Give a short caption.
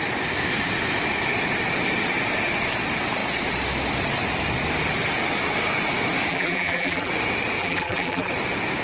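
Ocean surf.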